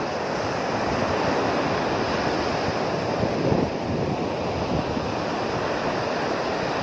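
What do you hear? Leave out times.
Strong ocean surf breaking and washing up the beach, a steady rush that swells and eases with each set of waves, with wind buffeting the microphone.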